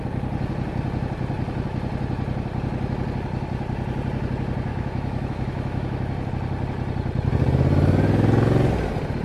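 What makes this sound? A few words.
motorcycle engine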